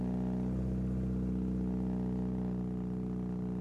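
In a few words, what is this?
car engine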